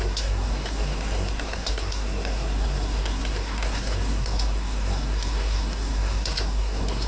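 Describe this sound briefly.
Typing on a computer keyboard: a run of irregular keystroke clicks, over a steady low hum.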